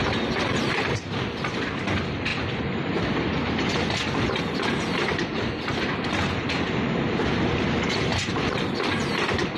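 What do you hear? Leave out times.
CBM 900 cement bag making machine running at production speed: a steady, dense clatter of rapid mechanical clicks and knocks over a continuous whir.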